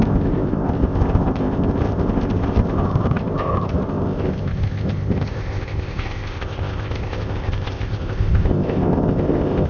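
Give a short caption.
Wind buffeting the camera microphone during a fast mountain-bike descent, with a steady stream of clicks and rattles from the bike over rough trail.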